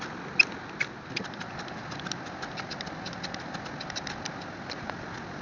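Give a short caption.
Ferrocerium fire-steel scraped again and again with a metal striker, throwing sparks into a dry-grass tinder nest.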